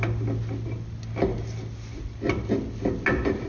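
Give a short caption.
Toyota solid front axle shaft being slid and worked into the axle housing: scattered light metal knocks and scrapes, about half a dozen, as it fights its way in and does not yet go home. A steady low hum runs underneath.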